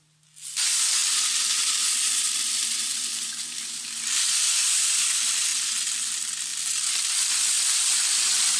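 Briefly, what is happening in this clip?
Dry bird seed poured from a plastic pot through a rolled paper funnel into a plastic bottle: a continuous rattling hiss of grains sliding over the paper and falling into the bottle, stopping briefly a few times.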